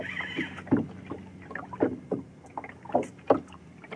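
Water slapping and knocking irregularly against a small boat's hull, with a short rasp near the start from the fishing reel's loosely set drag giving line to a hooked tope.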